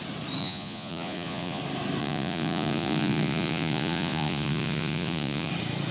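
Steady low rumble of distant motor traffic, swelling a little midway. About half a second in, a brief high squeal rings out and fades.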